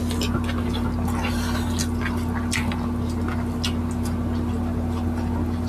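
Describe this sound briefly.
Eating by hand at a table: soft chewing with scattered small clicks and taps of fingers and food on plates and wood, over a steady low hum.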